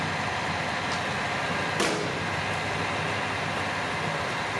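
A JR Hokkaido 733 series electric train standing at the platform, its onboard equipment giving a steady hum and hiss, with one sharp clank about two seconds in.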